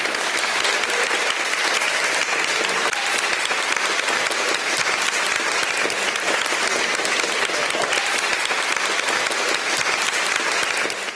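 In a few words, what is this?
applause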